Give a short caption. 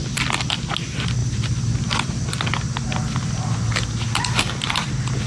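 Metal climbing hardware on a tree climber's harness, carabiners and rigging clips, clinking and clicking irregularly as the climbing rope is handled, over a steady low hum.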